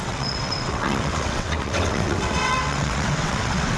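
Road traffic driving through floodwater: engines running and tyres churning the water, with one short vehicle horn toot about two and a half seconds in.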